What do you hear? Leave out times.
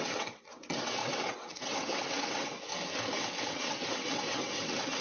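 Hand-cranked rotary egg beater whirring and rattling loudly as its gears turn and the beaters whisk batter in a glass bowl.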